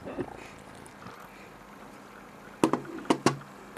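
A few sharp knocks and bumps close to the microphone, four in quick succession about three seconds in and one more near the end, as a long-haired cat bumps and rubs against the camera.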